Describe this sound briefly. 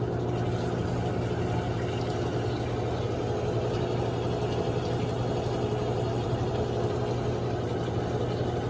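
Electrolux LF10 10.2 kg top-loading washing machine in its spin cycle: the motor and drive run with a steady low hum as the basket spins.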